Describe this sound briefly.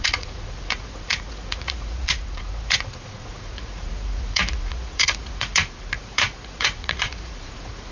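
Irregular sharp clicks and ticks as a small plastic model-kit part is worked by hand with a small tool.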